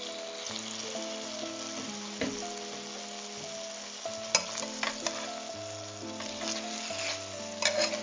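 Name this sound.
frying food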